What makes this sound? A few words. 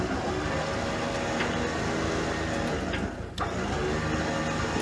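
tow truck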